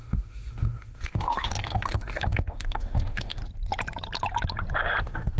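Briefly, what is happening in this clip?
Shallow stream water splashing and gurgling against a GoPro Hero3 in its waterproof housing as a dog wades through it, muffled with a heavy low rumble. Later the camera dips under the surface and the sound turns to a busier underwater bubbling and gurgling.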